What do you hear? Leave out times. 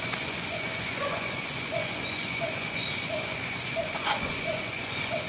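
Outdoor background of insects droning steadily at a high pitch.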